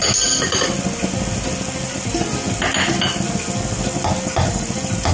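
Sugar syrup with a spoonful of ghee bubbling and sizzling steadily in a non-stick kadai while it is stirred. A spoon knocks and scrapes against the pan several times, in short clusters near the start, around the middle and near the end.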